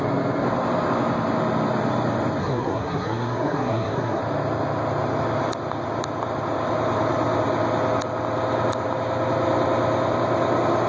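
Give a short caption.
Steady engine and road noise heard from inside a vehicle driving on a highway, with a few faint clicks.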